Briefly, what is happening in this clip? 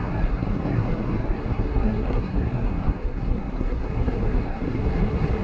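2024 Ducati Multistrada V4S cruising steadily in fourth gear at about 73 km/h: the V4 engine's hum mixed with steady wind rush over the microphone and road noise.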